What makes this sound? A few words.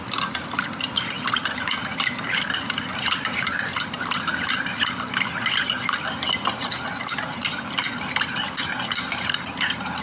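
spoon stirring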